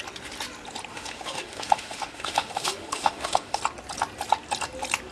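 A dog lapping water from a plastic tub: quick wet laps of the tongue, about three or four a second, growing louder about two seconds in.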